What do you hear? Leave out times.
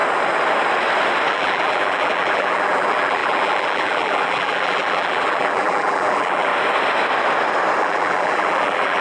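Bernzomatic hand torch burning steadily, its flame making an even, continuous hiss as it is held against the surface, with slight slow swells in the hiss.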